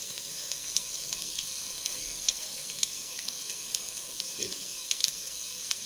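Onions frying in oil in a pot: a steady sizzle with scattered crackles and pops. There is a single knock near the end.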